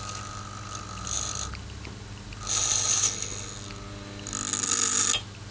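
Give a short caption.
Small relay on a breadboard chattering in short buzzing bursts, several times.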